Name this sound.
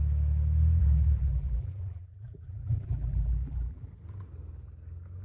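jeep engine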